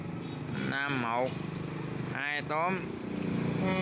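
A voice reading out lottery ticket numbers in Vietnamese in two short phrases, over a steady low hum of a small engine running.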